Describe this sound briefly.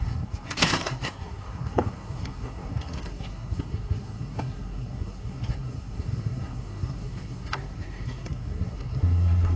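A steady low vehicle engine hum with scattered knocks and thumps from bags of mulch being unloaded off a flatbed truck.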